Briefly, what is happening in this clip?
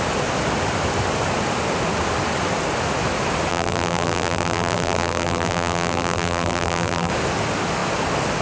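Steady rushing of a shallow, rocky river as it runs over and around boulders, an even noise with no breaks.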